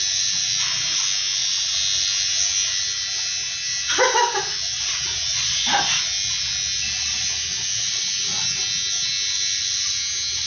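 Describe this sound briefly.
Electric hair trimmer buzzing steadily as it cuts hair along the jaw and neck.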